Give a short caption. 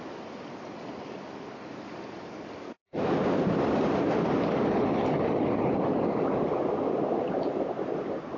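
Rain-swollen river rushing over rocks close by, a steady noise of fast water.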